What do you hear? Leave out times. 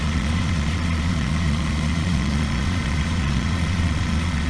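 Kubota BX23S compact tractor's three-cylinder diesel engine running at a steady speed.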